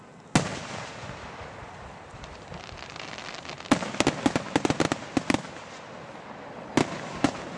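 Aerial fireworks shells bursting: one loud bang about half a second in, a quick string of sharp crackling pops about four seconds in lasting over a second, then two more bangs near the end.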